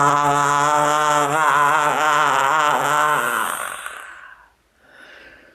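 A man's long, sustained open-mouthed 'aaah', voiced with the mouth stretched as wide as it will go. It holds a steady pitch, wavers a little in the middle, and fades out about four seconds in, followed by a faint breath.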